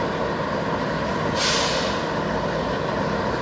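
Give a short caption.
Canadian Pacific diesel freight locomotives running steadily as the train moves slowly through floodwater.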